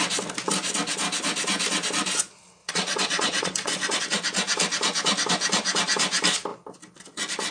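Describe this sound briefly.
Abrasive paper rubbed by hand over the steel jaws of a rusty Knipex side cutter to scour off the rust: rapid, continuous back-and-forth rasping strokes.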